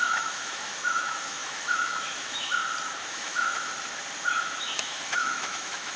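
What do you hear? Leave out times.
Forest ambience: a steady high insect drone.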